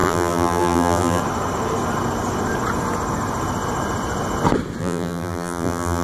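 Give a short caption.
Aerial firework shells bursting.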